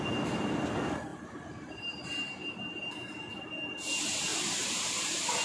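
Machinery in a CNC steel-plate cutting shop: a steady high-pitched whine over a rushing machine noise, with a loud hiss joining about three and a half seconds in.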